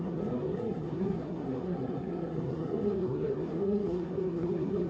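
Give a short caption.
Jet airliner engines running in a loud, steady drone with a whine that sinks slowly in pitch.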